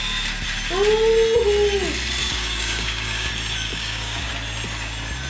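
Battery-powered toy rollercoaster train running on plastic loop track, its motor and gears making a steady rattling whir. About a second in, a short voice-like call rises and falls over it.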